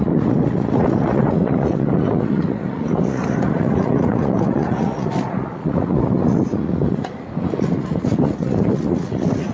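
Strong wind buffeting the microphones of an Insta360 X3 360-degree camera: a loud, gusting rumble that swells and dips.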